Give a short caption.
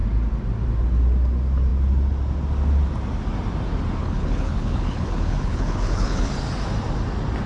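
City street traffic noise.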